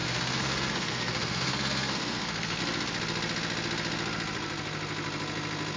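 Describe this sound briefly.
Mitsubishi MT372 compact tractor's two-cylinder diesel engine running.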